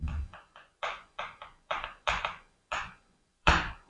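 Chalk writing on a chalkboard: a quick, quiet series of short taps and scrapes, about a dozen strokes, with a firmer tap near the end.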